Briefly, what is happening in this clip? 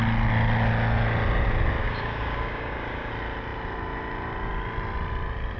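Valach VM120 B2-4T four-stroke twin engine and 30x12 propeller of a 40% scale Bo 209 Monsun model aircraft running under power in flight. It swells and fades as the plane passes.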